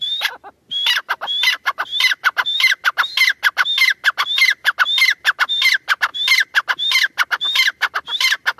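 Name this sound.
grey francolin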